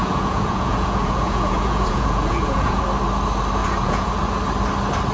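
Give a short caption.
Passenger train running on the rails, heard from inside the carriage: a steady rumble with a constant hum and scattered clicks and rattles from the wheels and coach.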